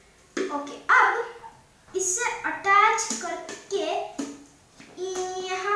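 A boy talking in short bursts, with one short, loud sound about a second in.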